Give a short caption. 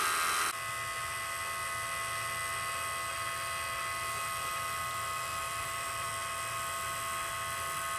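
Refrigeration vacuum pump running steadily with a high whine while it evacuates the air conditioner's refrigerant lines.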